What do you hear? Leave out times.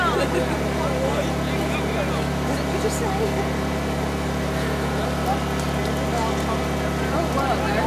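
Scattered shouts and calls of players and spectators at a lacrosse game over a steady, low mechanical hum.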